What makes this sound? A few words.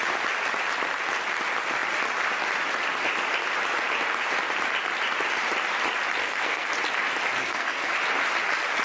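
audience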